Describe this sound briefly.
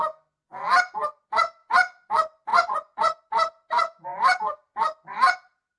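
Canada goose call blown by hand as a demonstration of high goose and low goose notes, with clean honks, many of them breaking from a high note to a low one.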